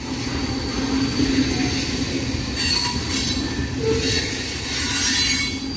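Freight cars of a CSX manifest train rolling past close by: a steady rolling rumble of steel wheels on rail, with thin steady tones running through it.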